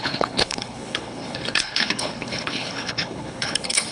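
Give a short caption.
Small parts and hand tools being handled on a workbench: irregular sharp clicks and taps.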